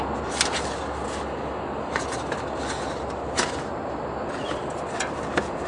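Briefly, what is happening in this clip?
Thin aluminium foil grill trays handled by hand.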